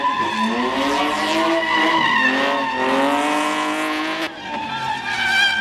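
A car sliding and drifting: its engine revs up and down in repeated surges while the tyres squeal, with a brief louder burst near the end.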